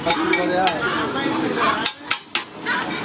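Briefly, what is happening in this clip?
Metal spatula scraping and clicking against a flat iron tawa as fish egg bhurji is stirred and chopped, over steady sizzling oil with fish frying alongside.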